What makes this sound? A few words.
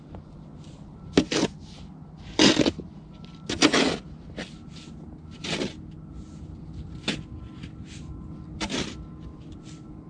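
snow shovel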